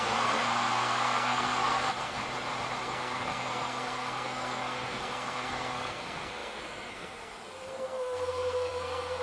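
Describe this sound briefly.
Racing truck's turbo-diesel engine heard from inside the cab, running hard under full throttle.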